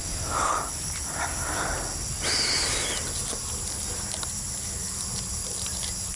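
Outdoor ambience dominated by wind rumbling on the microphone, with a steady high insect drone and a few bursts of rustling about a half, one and a half and two and a half seconds in.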